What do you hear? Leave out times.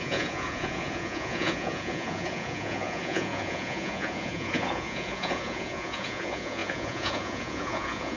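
H0e narrow-gauge model train, a small C50 diesel locomotive with metal-bodied wagons, running slowly along the track. Its wheels give irregular light clicks and ticks over a faint steady hum.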